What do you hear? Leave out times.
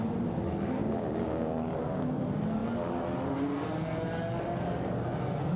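Race car engines running in a pit lane: a steady engine drone.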